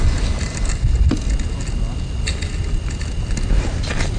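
Low rumble of wind buffeting the microphone, with a few scattered light clicks from handling the rod and reel as a fish is brought up. A faint thin high tone runs through the middle.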